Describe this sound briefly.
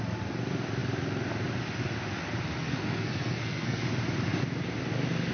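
Steady road traffic on a flooded highway: motorcycle and car engines running as vehicles drive slowly through standing water.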